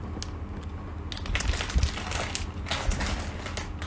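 Plastic snack packaging crinkling and crackling as it is handled, a dense run of crackles through the middle.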